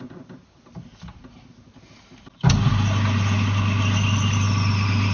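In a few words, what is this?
lathe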